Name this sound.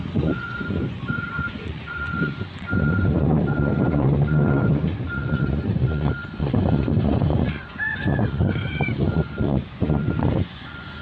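reversing alarm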